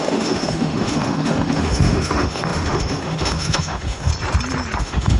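Percheron–Standardbred cross draft mare walking on packed snow: irregular muffled hoofsteps, with a log dragged behind her on a chain, scraping over the snow. The thumps are loudest at the very start.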